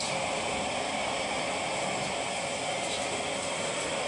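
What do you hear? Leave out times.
Automatic glue-lamination toilet paper and kitchen towel production line running: a steady, loud machine noise.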